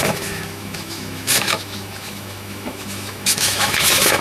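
Sheets of printing paper rustling as they are handled and turned over, a few brief rustles with the busiest near the end. A low steady hum runs underneath.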